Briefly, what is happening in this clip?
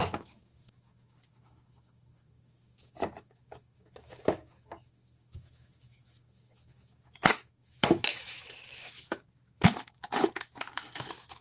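Hands in thin plastic gloves open a can of Pringles: sharp clicks and knocks from the plastic lid and cardboard can, and a crackly tearing as the foil seal is peeled off the rim.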